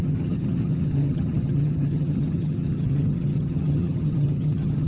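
Passenger jet's cabin noise, heard from inside the aircraft: a loud, steady low rumble of engines and airflow as the plane moves along the runway.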